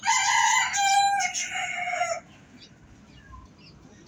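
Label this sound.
rooster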